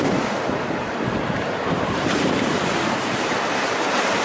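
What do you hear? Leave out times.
Sea waves breaking and washing up a sandy beach in a steady rush of surf.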